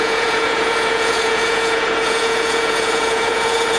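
Metal lathe taking a facing cut across the end of a bronze bushing blank: a steady cutting hiss with a steady tone running through it.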